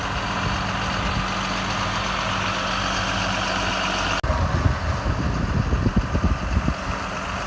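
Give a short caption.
Diesel engine of a 2003 Caterpillar CB634D double-drum vibratory roller running steadily as the machine drives.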